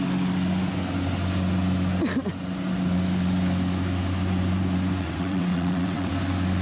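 Kubota DC70 Pro combine harvester's diesel engine running steadily under load while cutting and threshing rice, a constant low drone.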